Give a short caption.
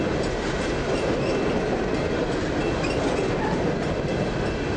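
Empty coal hopper cars rolling past at close range: a steady rumble and clatter of steel wheels on the rails, with a faint high squeal from the wheels now and then.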